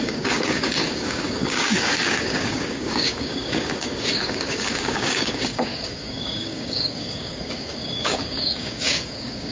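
Scattered rustling and crackling, loudest about one and a half seconds in and again near the end, over a steady high chirping of insects.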